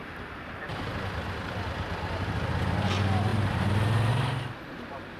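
A motor vehicle's engine running, growing louder and stepping up in pitch as it accelerates, then cutting off suddenly near the end. A single sharp click is heard about two and a half seconds in.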